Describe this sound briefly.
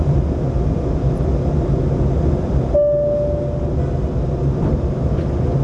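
Steady low rumble of an airliner heard from inside the cabin during descent: engine and airflow noise.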